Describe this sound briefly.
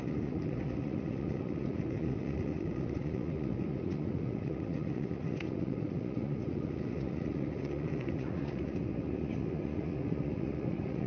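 Jet airliner cabin noise during the climb after takeoff: a steady, even roar of the engines and rushing air, with a faint steady whine above it.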